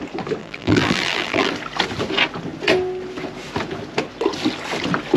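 Bumps, knocks and water lapping from someone climbing into an inflatable dinghy and handling its outboard motor, with a sharp knock and a brief squeak about two and a half seconds in.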